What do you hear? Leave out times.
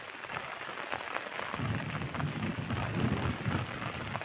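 Rain falling steadily, a continuous hiss dotted with many small drop hits.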